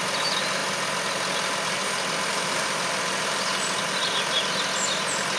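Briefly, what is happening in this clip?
New Holland T7 tractor engine running while a Fliegl Gigant push-off trailer unloads chopped maize.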